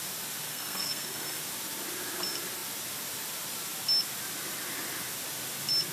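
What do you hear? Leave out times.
Alpine touch-screen head unit giving short, high confirmation beeps as its on-screen buttons are pressed.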